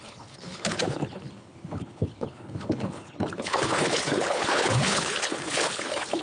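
Hooked smallmouth bass thrashing and splashing at the water's surface beside a kayak. It starts quiet, then breaks into loud, continuous splashing about halfway through.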